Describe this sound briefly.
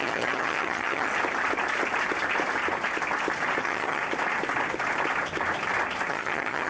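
Banquet audience applauding an award winner: many hands clapping steadily.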